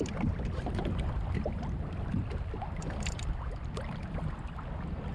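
Water and handling sounds on a sit-on fishing kayak: a steady low rumble with scattered small splashes and ticks, and one sharp knock a little over two seconds in.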